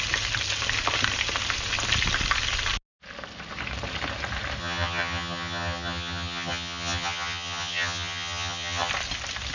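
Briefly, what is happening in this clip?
Battered shrimp deep-frying in a pan of hot oil: a steady sizzle full of small crackling pops.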